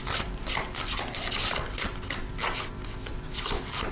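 A tarot deck being shuffled by hand: a quick, irregular run of crisp papery card clicks and flicks.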